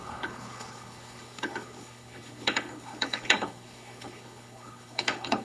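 A Jacobs Rubber-Flex collet chuck on a lathe spindle turned by hand, giving short bursts of metallic clicking in three clusters: a couple of clicks about one and a half seconds in, a quick run of clicks about two and a half seconds in, and a few more near the end.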